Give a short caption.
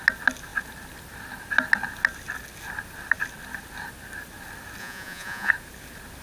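Fishing net being hauled in by hand.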